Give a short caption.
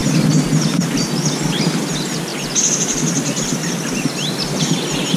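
Songbirds singing over the steady rush of river water.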